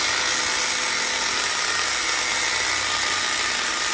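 Angle grinder with a cut-off disc cutting into the steel shell of an LG hermetic compressor, running steadily under load as it grinds through the metal.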